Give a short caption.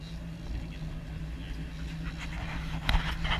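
Boat engine running steadily under wind and rushing water.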